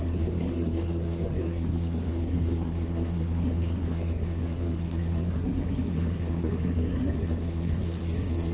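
Inside the cabin of a Mercedes-Benz Citaro city bus on the move: a steady low engine drone with rumbling road noise.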